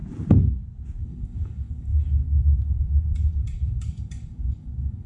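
Handling of LED light pods against a mower's steel body: a thump about half a second in, then a few short clicks and rustles about three to four seconds in, over a steady low hum.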